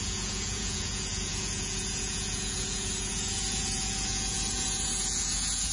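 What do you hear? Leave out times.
Mazak QTN-200MY CNC turning center's main spindle running with no cutting, its speed set at 3000 rpm, giving a steady electric whine and hum.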